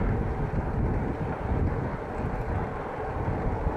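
Wind buffeting an action camera's microphone on a moving bicycle, over a steady rush of road noise.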